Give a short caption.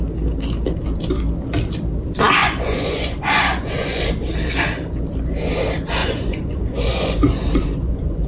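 A person chewing food close to the microphone.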